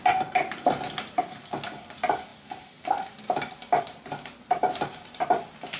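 Wooden spatula stirring and knocking against a non-stick kadhai, about two or three short knocks a second, each with a brief ring from the pan. Underneath, garlic, dried red chillies and cumin sizzle faintly in hot mustard oil.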